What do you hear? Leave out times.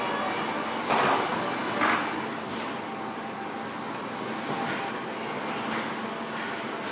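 Factory floor noise: a steady machine hum on an assembly line.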